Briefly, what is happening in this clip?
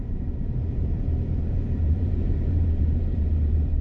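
Steady low rumble of a moving vehicle, heard from inside as it drives along a road.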